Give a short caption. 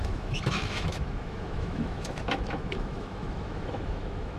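Steady low rumble of a small fishing boat at sea, with several short sharp clicks and knocks from handling the rod and catch.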